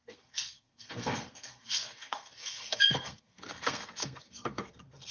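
Kitchen handling clatter: irregular knocks, bumps and rustles of things being moved about, with one sharp clink that rings briefly about two and a half seconds in.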